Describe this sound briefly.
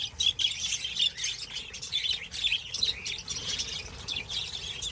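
Budgerigars chirping and chattering without a break.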